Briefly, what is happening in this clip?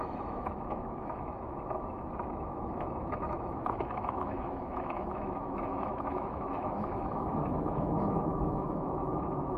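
A car driving, heard from inside the cabin: steady road and engine noise.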